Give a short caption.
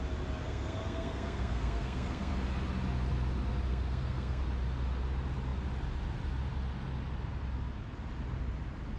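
City street traffic: a steady rumble and hiss of passing vehicles.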